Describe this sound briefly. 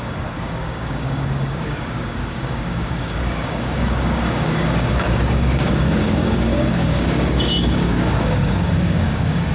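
Road traffic going by: vehicle engines rumbling, swelling and fading several times.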